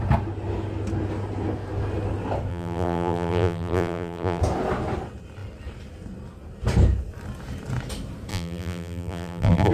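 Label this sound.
pouring water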